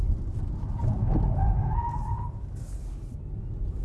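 Cupra Born electric hatchback cornering hard, heard from inside the cabin: a steady low rumble of road and tyre noise, with a rising tyre squeal lasting about a second and a half in the middle.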